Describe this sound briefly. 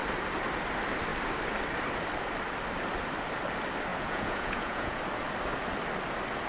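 Waterfall cascade rushing down a rock face: a steady, even roar of falling water.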